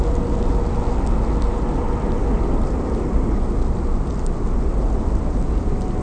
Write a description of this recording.
microphones close to busy anthill (Formica rufa), evening rush hour, traffic noise from nearby Berliner Autobahnring A10, helicopter. A strange mixture. (Tascam DR-100 MKIII, DPA4060)